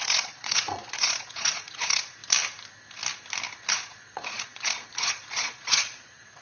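Pepper mill being twisted by hand, its grinder crunching peppercorns in a steady run of short strokes, roughly three a second.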